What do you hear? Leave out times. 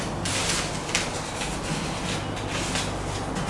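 Scattered short knocks, rips and rustles of hands working tape and flexible ducting against a window frame.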